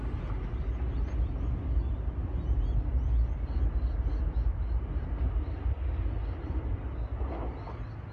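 Oscar (H-set) electric multiple unit running away along the track and over a steel bridge: a steady low rumble of wheels on rail that fades near the end. Short high chirps are scattered over it.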